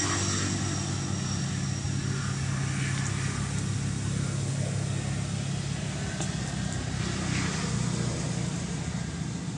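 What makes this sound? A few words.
engine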